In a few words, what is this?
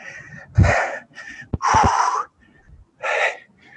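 breathing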